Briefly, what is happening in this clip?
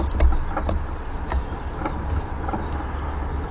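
Eurasian siskins pecking seed and hopping on a wooden bird table: scattered sharp taps and clicks over a steady low rumble.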